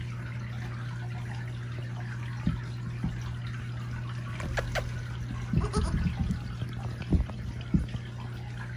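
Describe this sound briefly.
Steady low hum with a faint hiss, and scattered light taps and knocks.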